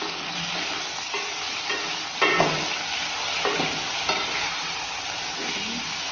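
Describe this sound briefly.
Chicken pieces sizzling steadily in hot oil with browned garlic and onion as they are sautéed in a metal pot.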